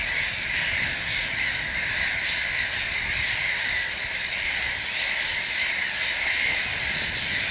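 A large colony of gulls calling all at once: a dense, steady clamour of many overlapping calls, with a low rumble underneath.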